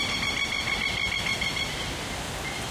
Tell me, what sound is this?
Recording of some plovers screeching as they fly over late at night, with distant cars in the background.
Recorded in Brisbane, Australia using a BP4025 microphone and ZOOM F6 floating-point recorder.